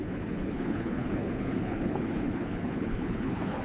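Steady low rumble of room noise with a faint hiss and no voice.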